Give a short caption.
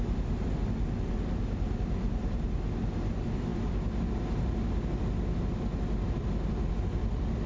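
Light aircraft's piston engine and propeller droning steadily, heard from inside the cabin mixed with airflow noise, during a low approach to a grass airfield.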